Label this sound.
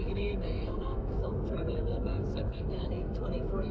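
car interior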